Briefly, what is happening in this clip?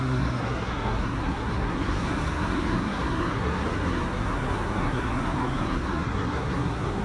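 Road traffic: cars and double-decker buses passing, a steady mix of engine and tyre noise.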